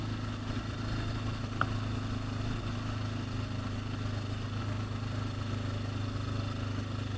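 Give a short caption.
ATV engine running steadily at a low trail speed.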